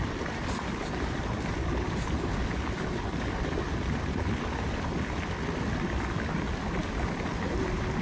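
Steady rushing water, an even hiss that stays level throughout, with a couple of faint clicks.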